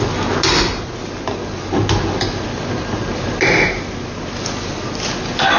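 Metal clacks of a brake master cylinder's steel reservoir cover being seated and its wire bail retainers snapped into place: two sharp clacks about three seconds apart, with lighter clicks between and a short cluster of clicks near the end.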